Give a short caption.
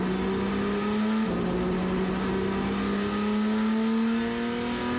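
Homemade naturally aspirated V12 race engine running at a steady pitch.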